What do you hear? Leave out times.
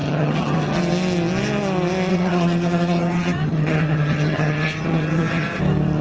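Several autocross race car engines running hard at once, their overlapping notes rising and falling in pitch as the cars accelerate and lift around the track.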